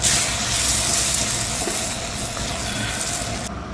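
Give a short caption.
Beef sizzling loudly in a hot wok as it is stir-fried.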